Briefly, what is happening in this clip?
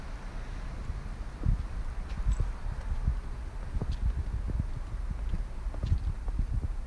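Wind buffeting the camera microphone in irregular low rumbles over a steady hiss, with a few faint knocks.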